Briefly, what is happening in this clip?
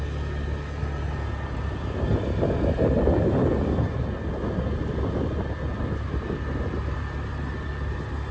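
Motor vehicle engine running steadily with a low hum, along with road noise.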